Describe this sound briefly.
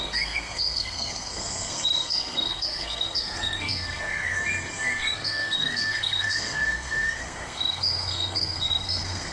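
Birds chirping in the background.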